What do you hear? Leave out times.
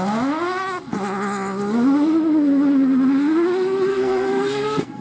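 Rally car engine revving hard, its pitch sweeping up and dropping again and again as the throttle is worked and the gears are changed, with some tyre squeal.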